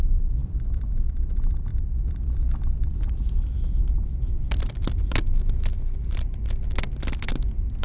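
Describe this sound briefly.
Car cabin road noise while driving on a snowy road: a steady low rumble of engine and tyres.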